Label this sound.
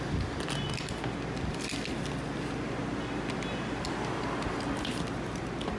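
utility knife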